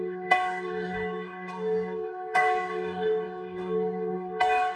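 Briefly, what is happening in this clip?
Church bells ringing up close in the belfry. The clappers strike in an even, rapid succession, and each stroke rings on over a steady low hum from the bells.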